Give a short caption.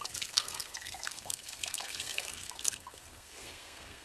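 Water splashing and sloshing in a galvanized metal tub as a fully clothed person in boots moves about in it.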